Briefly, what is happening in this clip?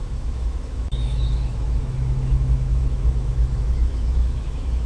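Outdoor field ambience: a steady low rumble.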